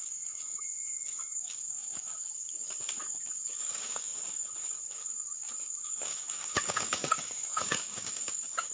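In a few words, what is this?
junglefowl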